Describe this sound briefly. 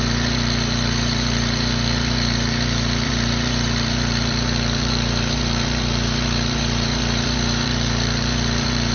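Small gasoline engine of a hookah diving air compressor running after a carburettor cleaning.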